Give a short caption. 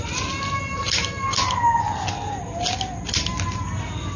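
Scissors snipping green paper into small pieces.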